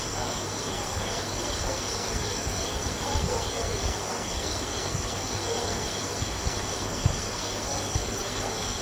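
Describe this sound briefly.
Night insects, cricket-like, chirping in a steady, evenly pulsing chorus.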